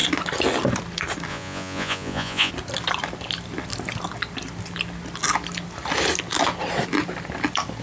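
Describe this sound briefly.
People eating crispy pata (deep-fried pork knuckle) by hand: irregular crisp crunches of the fried skin and wet chewing, one bite after another.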